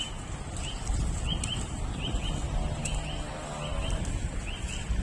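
Shod horse hooves clip-clopping on a hard road, a steady rhythm of short paired clinks, over a low rumble.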